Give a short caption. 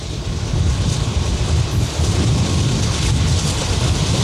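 Several GE AC4400CW diesel-electric locomotives working under load as they haul a loaded coal train past.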